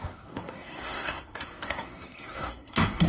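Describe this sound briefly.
Eating at a table: soft chewing and handling noises of food and dishes.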